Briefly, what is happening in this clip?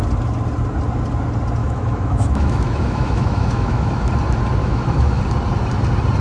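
Steady low road rumble of a car driving at highway speed, heard from inside the cabin: tyre and engine noise.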